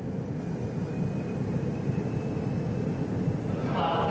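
A steady low rumble of background noise starts just after the beginning and holds without a break, with a faint thin high tone above it.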